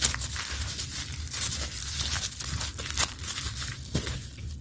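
Plastic bag being handled and pulled at to free a vinyl figure from it: short irregular crinkles that thin out about four seconds in.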